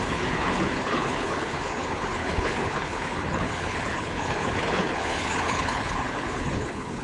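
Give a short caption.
Heavy diesel earthmoving machinery, a crawler bulldozer and dump trucks, running steadily at work.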